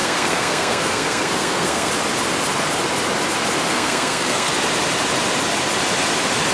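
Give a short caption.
Steady rush of the Kayoufeng Waterfall's falling water.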